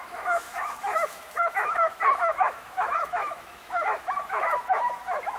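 Hunting dogs baying and yelping in quick succession, several short calls a second that rise and fall in pitch, as they chase a wild boar.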